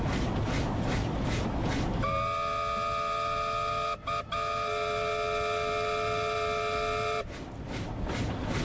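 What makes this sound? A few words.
steam locomotive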